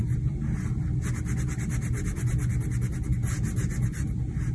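Wax crayon scribbling on paper in quick back-and-forth strokes, coloring in a shape with yellow, over a low steady hum.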